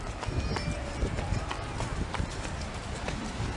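Footsteps on beach sand and the jostle of a hand-held camera carried at a walk: irregular soft thuds and clicks about twice a second over a low rumble.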